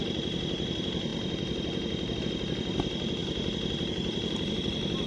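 A steady low engine drone with a steady high whine above it. About two and a half seconds in comes one sharp crack of a bat hitting a plastic ball.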